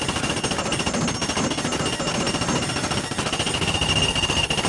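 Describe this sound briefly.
Powered ground rod driver hammering rapidly, driving a coupled ground rod deeper into the soil, with a steady high metallic ring over the blows.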